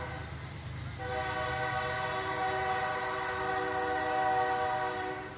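Train horn sounding a steady multi-tone chord over a low rumble: one blast breaks off about half a second in, and a second long blast follows until near the end.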